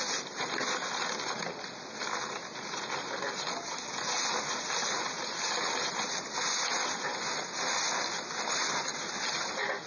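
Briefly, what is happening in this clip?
Shredded nesting material rustling and crinkling in irregular spells as a parakeet burrows through it and pushes it around to shape a nest, with two sharper clicks late on.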